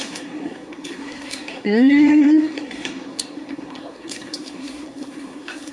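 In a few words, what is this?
foil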